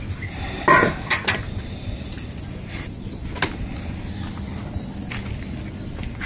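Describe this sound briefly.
Metal bucket knocking against the well.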